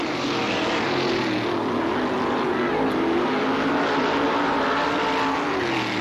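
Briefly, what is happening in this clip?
Winged dirt-track sprint cars racing, their V8 engines rising and falling in pitch as they go around the oval.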